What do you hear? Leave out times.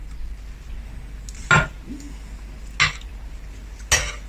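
Metal cutlery clinking against ceramic plates and a baking dish as food is served.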